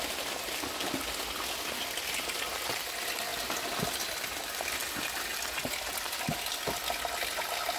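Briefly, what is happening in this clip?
Spring water running steadily from a thin pipe spout into a stone basin.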